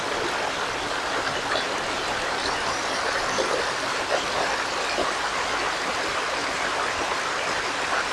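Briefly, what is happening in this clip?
Small woodland stream pouring down a series of rocky cascades: a steady rush of water.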